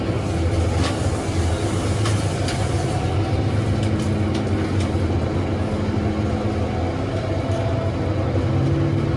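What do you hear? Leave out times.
A glass elevator car in motion: a steady low rumble and hum.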